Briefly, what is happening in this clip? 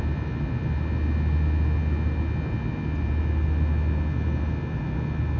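Cabin noise of a Boeing 737-800 in flight.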